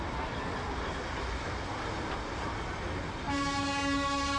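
Darjeeling Himalayan Railway toy train rumbling along its narrow-gauge track after pulling out of a station. About three and a half seconds in, the locomotive's horn sounds one long steady note.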